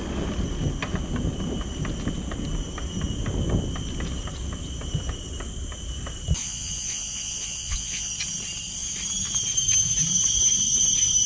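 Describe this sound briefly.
Bicycle rolling on asphalt, with a low wind rumble on the microphone and scattered light clicks and rattles from the bike.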